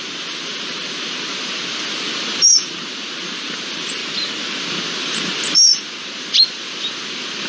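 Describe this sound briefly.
Birds chirping.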